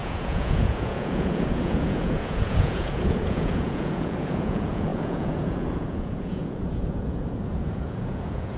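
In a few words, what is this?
wind and waves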